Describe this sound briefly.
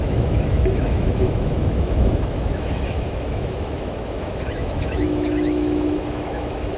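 Bushveld ambience: an insect's continuous high, evenly pulsing trill over a low rumble.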